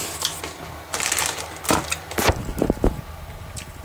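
Dry instant noodle block and its torn plastic packet being handled: a string of irregular light clicks, crackles and crinkles.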